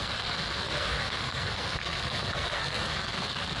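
Steady patter of falling, splashing water on a pond surface.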